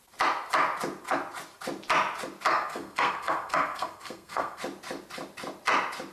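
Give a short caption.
Chef's knife cutting kohlrabi into julienne strips on a wooden cutting board.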